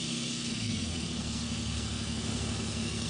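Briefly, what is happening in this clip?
Ram heavy-duty diesel pickup's Cummins engine idling steadily, with the exhaust brake in its warm-up mode, which works the engine at idle to bring it up to temperature. The engine note shifts a couple of times.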